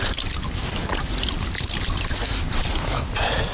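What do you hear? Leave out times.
Balls of groundbait thrown by hand into a canal, landing with small splashes, over close rustling of clothing.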